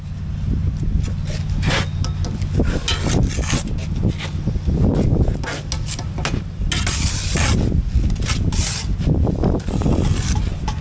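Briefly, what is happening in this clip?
Steel trowels scraping mortar and tapping concrete blocks as blocks are buttered and laid. Many short, irregular scrapes and knocks over a steady low hum.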